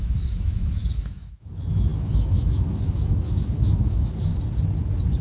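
Small birds chirping in quick series of short calls, with one rising call near the end, over a steady low wind rumble on the microphone. The sound drops out for a moment a little under one and a half seconds in.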